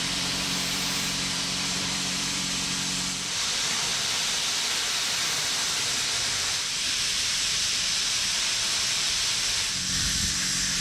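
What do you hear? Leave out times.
Plasma cutter gouging and beveling the steel edge of a loader bucket.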